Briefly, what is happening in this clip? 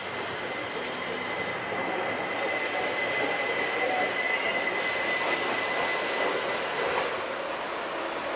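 Articulated light rail train pulling into a station: wheels running on the rails, growing louder as it draws alongside, with a steady high-pitched squeal as it slows.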